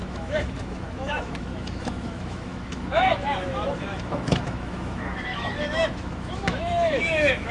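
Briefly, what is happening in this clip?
Scattered voices of soccer players and spectators calling out, heard over a steady low rumble.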